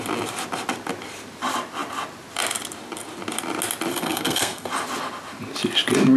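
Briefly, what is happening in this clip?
Wood chisel levering and paring waste out of a sawn slot in a thin wooden box side: light scraping with a few sharp clicks and cracks as wood fibres split away.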